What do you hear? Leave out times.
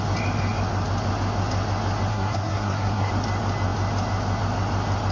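Class 43 HST power car's diesel engine idling at a standstill: a steady low hum.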